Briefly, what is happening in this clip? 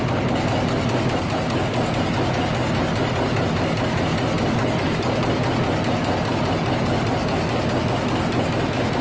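TRUMPF TruMatic 500 punching machine working sheet steel: a dense, steady clatter of rapid punch strokes over a steady machine hum.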